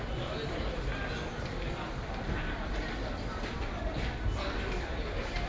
Taipei Main Station, Taiwan - Soundwalk
Taipei Main Station underground shopping street, from MRT station to underground shopping street, Sony PCM D50 + Soundman OKM II, Best with Headphone( SoundMap20130616- 1)
中正區 (Zhongzheng), 台北市 (Taipei City), 中華民國, 16 June 2013, ~16:00